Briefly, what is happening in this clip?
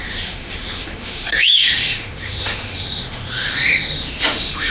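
Caged aviary birds chirping.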